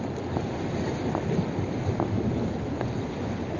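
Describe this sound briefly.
Outdoor wash of wind on the microphone and small sea waves lapping against the rocky shore: a steady rush with a few scattered light ticks.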